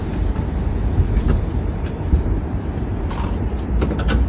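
Scattered short clicks and light knocks of fittings being worked by hand while a motorcycle's front wheel is secured on a trailer, over a steady low rumble.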